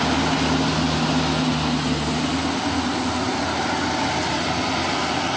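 Yanmar YH850 rice combine harvester running under load while cutting and threshing rice: a steady diesel engine drone with a regular low throb. A steady hum in the drone drops away about two and a half seconds in.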